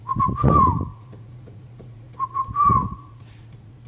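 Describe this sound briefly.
A person whistling a dove-like call to bring a pet spotted dove over.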